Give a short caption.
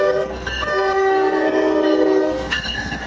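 Diesel freight locomotive air horns sounding a series of long chord blasts, one after another, with the chord changing several times and some blasts sliding slightly down in pitch as the locomotive passes. Rumble and clatter of the passing train lies underneath.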